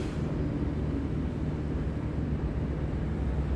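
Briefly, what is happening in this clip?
Scania P diesel truck engine idling steadily, a low even hum.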